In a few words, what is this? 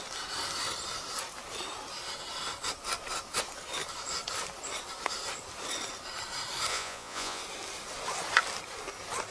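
drawknife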